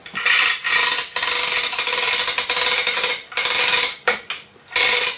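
Hoist lifting the end of a heavy jackshaft out of its bearing block: a rapid mechanical ratcheting clatter with a steady whine, one long run of about three and a half seconds and a shorter burst near the end, taking up tension on the load.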